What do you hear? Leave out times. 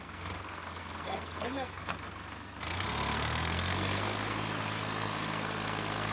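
Sonalika tractor's diesel engine working under load.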